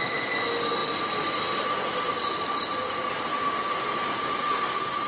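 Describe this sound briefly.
Freight train wagons rolling past, their steel wheels squealing. Several high, shrill squeal tones come and go over a steady rumble of the wheels on the rails.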